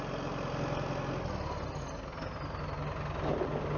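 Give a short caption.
New Holland 7740 tractor's four-cylinder turbo diesel engine running steadily.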